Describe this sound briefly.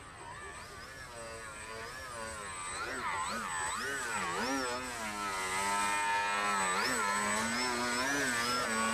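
Radio-controlled Yak 55M aerobatic model plane's motor and propeller. Its pitch swings up and down with the throttle as it flies low.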